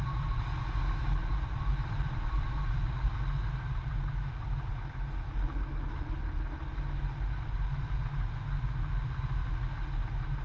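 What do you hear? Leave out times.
Airflow over a hang glider in flight, heard as steady wind rush and low buffeting on a camera mounted to the glider's wing, with faint steady higher tones running above it.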